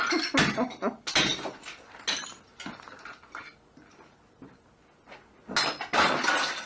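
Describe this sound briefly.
A metal bar smashing ceramic plates and glass on a tabletop: a run of hard strikes, each with shards clinking and breaking.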